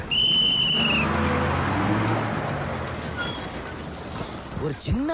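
A bus conductor's whistle blown in one long steady note, followed by the rushing noise and low hum of a moving bus, with a thin high squeal in the middle. A man's voice comes back near the end.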